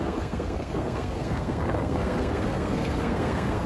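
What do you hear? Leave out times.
Wind blowing hard across the microphone, with small sea waves washing against a rocky shore underneath.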